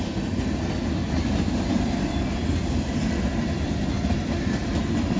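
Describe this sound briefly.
Freight train cars rolling past, their steel wheels running on the rails in a steady, unbroken rumble.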